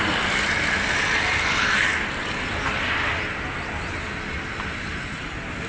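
Steady outdoor background noise of vehicles: a low rumble with hiss. It swells a little between a half and two seconds in, then eases slightly.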